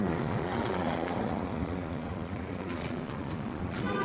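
Busy street traffic noise: a motor vehicle engine running under a steady wash of urban noise, with a brief faint voice near the end.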